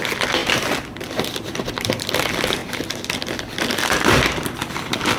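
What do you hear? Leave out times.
Grey plastic poly mailer bag crinkling and rustling as it is handled and pulled open.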